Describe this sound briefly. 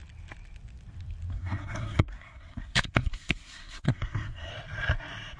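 Skis sliding and scraping through snow, with wind rumbling on the microphone.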